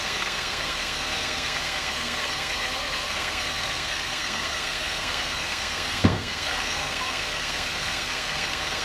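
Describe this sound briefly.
Homemade band sawmill running steadily, a constant machine drone and hiss, with one sharp knock late on.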